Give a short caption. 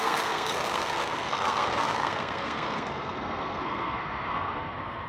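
Jet noise from four Blue Angels F/A-18 Super Hornets with GE F414 turbofans flying in formation.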